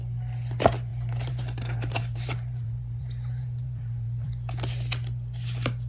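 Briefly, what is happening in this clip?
Crinkling of a Pokémon booster pack's foil wrapper and trading cards being handled, in scattered sharp crackles.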